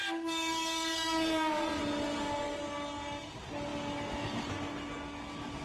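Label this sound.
train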